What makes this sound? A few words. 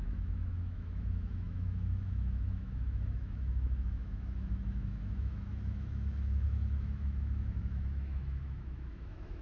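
rumble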